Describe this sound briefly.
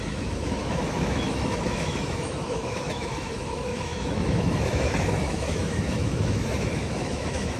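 CSX freight train passing close by: a steady rumble and clatter of wheels on the rails.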